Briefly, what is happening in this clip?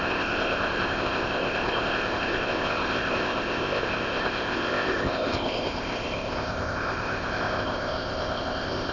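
Radio receiver hissing with static between stations, the noise shifting a little in tone.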